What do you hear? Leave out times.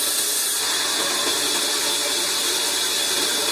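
Large vertical band saw with big open wheels running and ripping old timber lengthwise into boards: a loud, steady, high-pitched whir that does not break.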